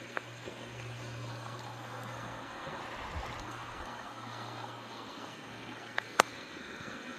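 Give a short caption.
River water running: a steady rush of flowing water, with a low steady hum underneath and a few sharp clicks.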